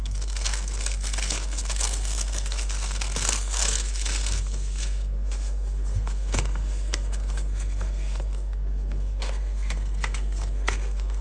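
Cellophane shrink wrap being torn and crinkled off a cardboard perfume box: dense crackling for the first few seconds, then sparser crinkles and light taps as the bare box is handled, over a steady low hum.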